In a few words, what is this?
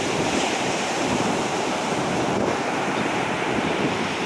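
ocean surf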